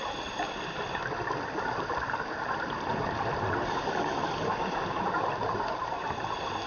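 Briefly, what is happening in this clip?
Underwater sound heard through an action-camera housing.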